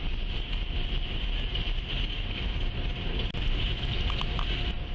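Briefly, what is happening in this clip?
Steady rumble of a long BNSF coal train's hopper cars rolling slowly along the rails, the train slowing down, with wind noise on the microphone.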